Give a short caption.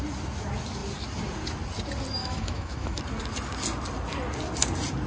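Steady low background hum with a few faint, scattered clicks and light taps.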